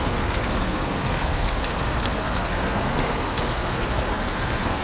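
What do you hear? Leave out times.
Steady heavy rain with water overflowing from gutters, a dense patter with many small drop ticks.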